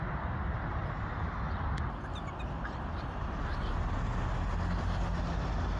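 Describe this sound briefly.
A car passing on a road.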